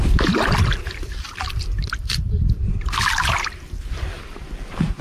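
Shallow lake water sloshing and splashing against a rocky shoreline right below a body-worn camera, with a few sharp knocks from the camera moving.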